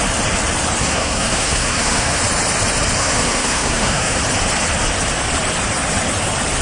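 Spring meltwater rushing steadily through a breach in an earthen dam, pouring over mud and ice. The dam has given way and a lot of water is draining out.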